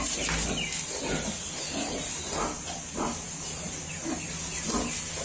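Newborn piglets and their sow grunting and squeaking in short, soft calls, with a couple of knocks near the start and one near the end, over a steady high hiss.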